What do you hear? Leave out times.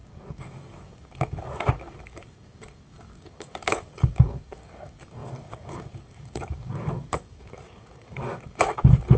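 Plastic packaging being picked at and torn by hand, in scattered short crinkles and rips.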